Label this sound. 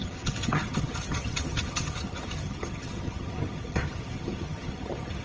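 cat licking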